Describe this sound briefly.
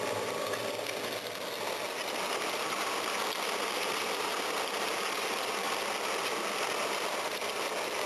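Stainless steel inclined screw auger conveyor running steadily while conveying aluminium sulphate granules: a continuous mechanical running noise of the drive and screw with the granules moving through it.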